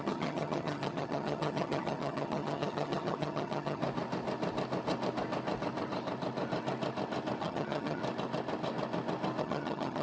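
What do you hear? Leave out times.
Brother SE425 embroidery machine running steadily while embroidering a design, its needle striking in a fast, even rhythm.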